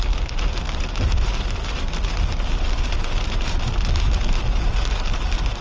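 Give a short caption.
Heavy rain hitting the windshield and roof of a 2010 Toyota Camry at highway speed, heard from inside the cabin, over a steady low rumble of tyres on the wet road. The rumble swells briefly a few times.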